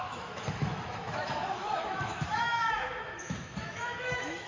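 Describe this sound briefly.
Futsal ball thudding on a hardwood indoor court as it is kicked and bounced.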